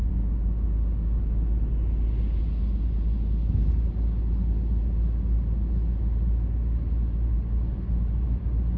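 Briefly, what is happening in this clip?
Car driving, with a steady low rumble of engine and tyres.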